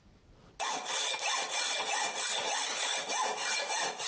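Rhythmic scraping strokes, about three a second, starting abruptly about a second in.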